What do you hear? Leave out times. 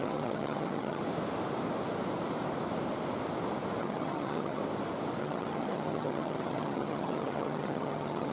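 The Grossarler Ache's whitewater and waterfall rushing steadily through a narrow rock gorge, a dense unbroken roar of water with no let-up.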